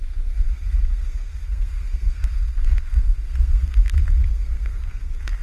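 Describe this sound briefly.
Wind buffeting a GoPro camera's microphone while skiing downhill, a low, uneven rumble, with faint scattered clicks and scraping from the skis on the snow.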